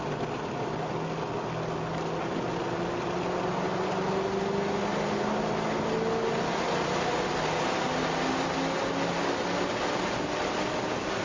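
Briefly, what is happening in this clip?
2006 Chevrolet Corvette Z51's 6.0-litre LS2 V8 under hard acceleration, heard from inside the cabin.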